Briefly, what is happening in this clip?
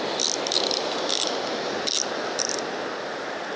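Fishing reel ratcheting in short, irregular bursts of clicks as line is worked on it, over a steady hiss.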